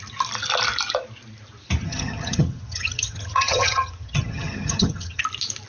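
Motion-sensing bathroom faucet running a thin stream into the sink in three short spells, switching off and on again between them, with splashing and dripping.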